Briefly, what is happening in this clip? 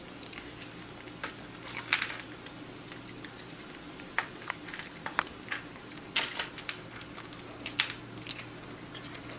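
A cat chewing and biting food, heard as irregular short sharp clicks over a steady low hum.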